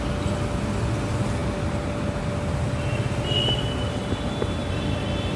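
Steady low background rumble with a faint steady hum, and a few faint thin high tones about halfway through.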